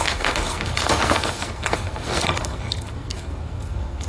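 Light crackly crunching of mini puffed rice cakes being bitten and chewed, mixed with crinkling of the plastic snack bag in hand. The sounds are busiest in the first couple of seconds and then thin out.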